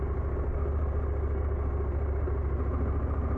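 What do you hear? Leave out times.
Husqvarna Norden 901 adventure motorcycle's parallel-twin engine running at a steady low speed as the bike rides along a loose, deep sand track.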